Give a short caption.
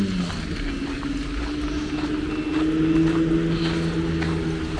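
A motor vehicle's engine running close by. Its pitch rises.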